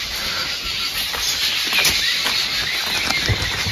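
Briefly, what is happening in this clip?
Wild birds chirping.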